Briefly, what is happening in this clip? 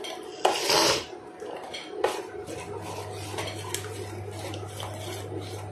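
Metal spoon scraping and clicking against the inside of a stainless steel pot while stirring boiling ragi porridge.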